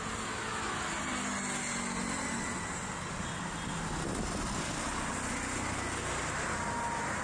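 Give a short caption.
Road traffic passing by, a steady rush of vehicles that swells and fades as they go past.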